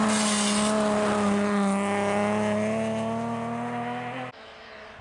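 Rally car, a green BMW 3 Series (E36), driving flat out past on a gravel stage, its engine held at high revs and slowly rising in pitch as it accelerates. The sound cuts off suddenly about four and a half seconds in, leaving only a faint engine in the distance.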